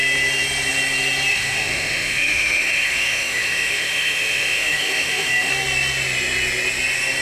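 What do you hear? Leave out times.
DFD F103 mini RC helicopter, flown without its side turbines as a three-channel F101B, in flight: its small electric motors give a steady high whine whose pitch wavers slightly with the throttle, over a low rotor hum.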